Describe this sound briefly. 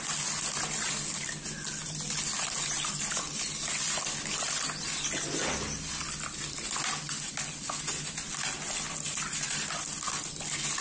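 A block of dry red dirt crumbling in hands, with a steady stream of gritty crunches as crumbs and chunks drop and splash into a tub of water. A faint steady low hum runs underneath.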